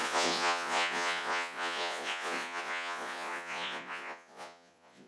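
Audience applauding, a dense patter of hand claps that dies away near the end.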